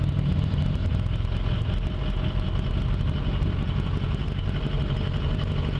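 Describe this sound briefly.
2005 Ford F-250 pickup's engine running at a steady low drone as the truck drives slowly around a parking lot.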